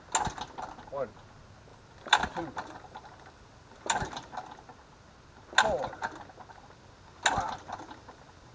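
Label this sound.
aircraft engine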